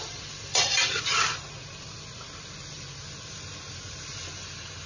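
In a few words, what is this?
stirring pan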